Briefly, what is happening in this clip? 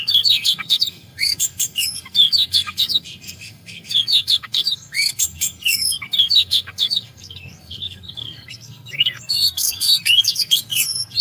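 Male oriental magpie-robin (kacer) singing loudly: rapid, varied whistled phrases mixed with harsher chattering notes, delivered in bouts with short pauses between them.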